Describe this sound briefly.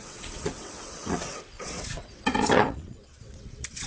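Cooking prep sounds: irregular knocks and clinks, a few of them ringing briefly, with water splashing now and then.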